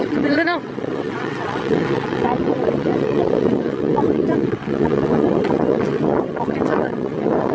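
Wind buffeting the microphone of a moving motorbike, a loud steady low rumble mixed with the bike's running noise as it rides along a dirt track.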